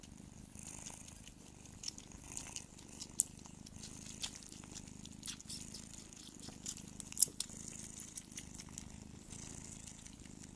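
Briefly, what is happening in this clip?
Don Sphynx cats purring softly and steadily while the kittens nurse, with faint wet clicks of suckling.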